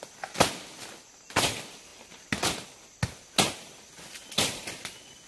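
Wood being chopped with a blade: sharp, irregular blows about once a second, each with a brief ring after it.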